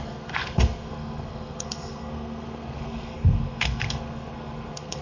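Scattered clicks of a computer keyboard and mouse, a handful spread out with a quick cluster about three and a half seconds in, plus one dull low thump just before it, over a faint steady hum.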